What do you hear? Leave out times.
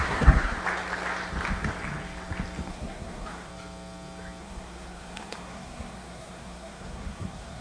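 Steady electrical mains hum from a sound system.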